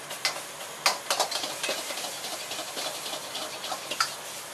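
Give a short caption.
Metal ladle scraping and clanking against a wok during stir-frying over a gas burner, with frequent sharp clinks over a steady hiss of burner and sizzling food.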